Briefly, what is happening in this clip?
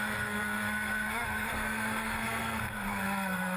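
Rotax Max 125cc single-cylinder two-stroke kart engine at racing speed, heard onboard.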